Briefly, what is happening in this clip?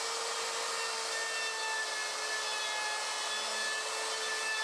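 Ryobi trim router running steadily as it cuts wood, a constant whine that sags slightly in pitch whenever the bit takes a heavier cut.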